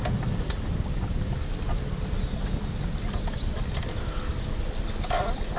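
Wind buffeting the microphone, with a bird calling in a quick series of short high notes from about halfway through.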